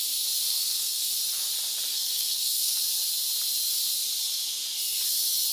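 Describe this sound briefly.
Steady, high-pitched drone of a forest insect chorus, unchanging throughout.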